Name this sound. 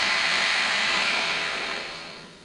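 electric motor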